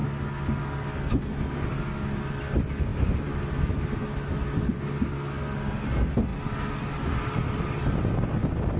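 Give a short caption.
Motorboat under way, its engine running steadily under heavy wind buffeting on the microphone.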